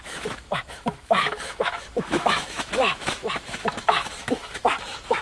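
Domestic chicken squawking and clucking in short, repeated calls, several each second, while being handled.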